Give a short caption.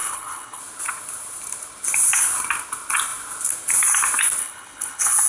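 Pages of a hardcover comic-book collection being turned and handled: three short bouts of quiet paper rustling, with a few soft clicks.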